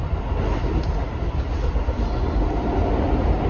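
A moving train heard from inside the carriage: a steady, low running noise of the train on its rails.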